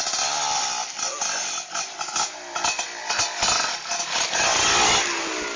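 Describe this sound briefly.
Trail motorcycle engine revving, its pitch rising and falling with the throttle.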